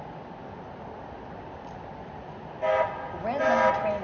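Steady downtown street noise, then near the end a short, loud horn toot followed by a louder wavering tone.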